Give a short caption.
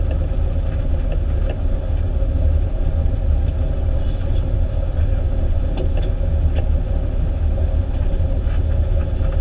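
Fire engine driving on an icy, snow-covered road: a steady low rumble of engine and tyres, with no siren.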